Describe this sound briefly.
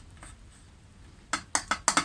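Metal clicks and light knocks as the jaw of a square-stock twister and a steel square bar are worked by hand.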